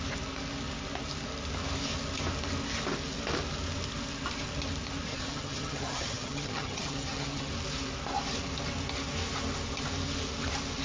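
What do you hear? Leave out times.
Noodles and chicken sizzling in a frying pan on a gas burner while being stirred and tossed with a spatula, with steady frying and scraping throughout. A few sharp knocks stand out.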